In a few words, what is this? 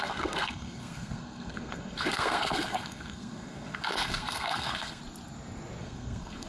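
fish splash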